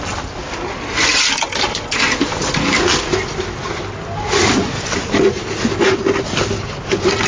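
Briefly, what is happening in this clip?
Irregular rubbing, scraping and knocking sounds close to the microphone, with several sharper knocks.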